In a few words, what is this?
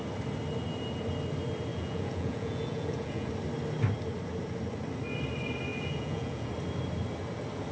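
background noise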